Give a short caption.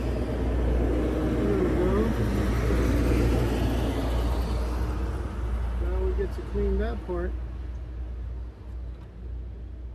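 A ratchet wrench clicking in quick bursts while he works on fasteners in the engine bay.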